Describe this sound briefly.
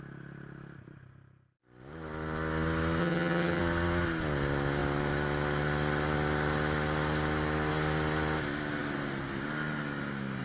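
Honda CBR125R's single-cylinder four-stroke engine running through a replica Akrapovic exhaust while the bike is ridden hard through the gears. The note rises under throttle and drops sharply at each upshift, with one stretch where it falls away as the bike slows.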